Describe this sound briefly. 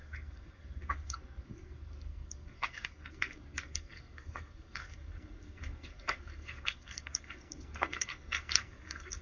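Cats eating dry kibble: a rapid, irregular series of crunches and clicks as the pellets are bitten and chewed.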